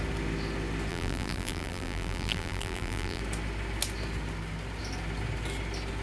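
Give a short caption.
Small rustles and clicks of sticker backing being peeled and handled.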